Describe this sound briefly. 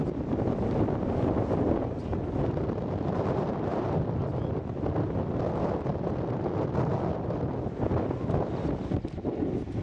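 Wind buffeting the microphone: a steady, rough low rumble throughout.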